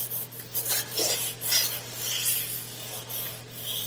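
Paper towel wiping oil around the inside of a 15-inch cast iron skillet: faint, irregular rubbing strokes.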